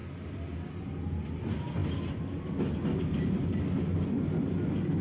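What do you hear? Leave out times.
K1M tram, heard from inside the car, pulling away and gathering speed.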